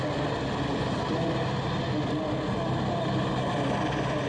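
Three-engine EH-101 Merlin helicopter flying low, its turbine engines and rotors running loud and steady.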